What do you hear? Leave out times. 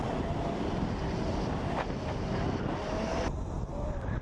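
Electric drift kart's motor whining, its pitch rising and falling with speed.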